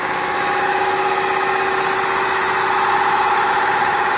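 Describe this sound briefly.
HS SAM75 pocket spring assembler running steadily: a continuous mechanical drone with a held whine that does not change.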